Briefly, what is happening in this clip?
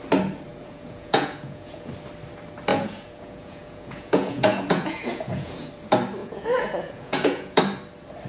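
A dozen or so sharp knocks and clicks at uneven intervals, like hard objects being handled or struck on a wooden stage.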